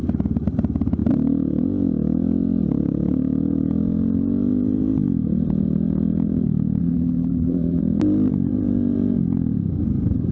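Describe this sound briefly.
Pitster Pro LXR250f dirt bike's 250cc four-stroke engine revving up and down over and over as it is ridden hard, its pitch rising and falling with throttle and gear changes.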